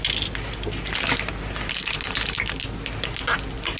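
Plastic squeeze bottles of ketchup and then mayonnaise being squeezed, the sauce squirting out in irregular crackly spurts and clicks.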